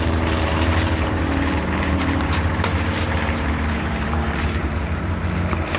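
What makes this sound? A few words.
tennis racket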